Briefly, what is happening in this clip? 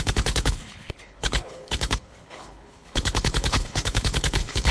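Gunfire.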